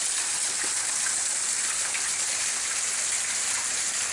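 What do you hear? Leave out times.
Heavy rain falling steadily, a dense, even hiss.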